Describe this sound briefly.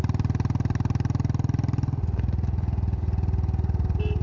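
Royal Enfield Bullet's single-cylinder engine running under way, its exhaust note falling away briefly several times before picking up again.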